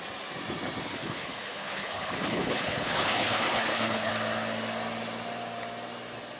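Toyota FJ Cruiser's 4.0-litre V6 petrol engine pulling the 4WD through soft sand as it drives past and away, its steady engine note growing louder and then fading, over a constant hiss of wind and tyre noise.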